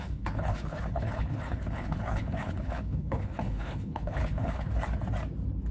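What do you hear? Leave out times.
Spatula stirring and scraping a thick brown butter glaze around a mixing bowl, in uneven strokes with brief pauses.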